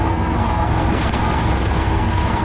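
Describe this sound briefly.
Diesel locomotive engine running, heard from inside the cab.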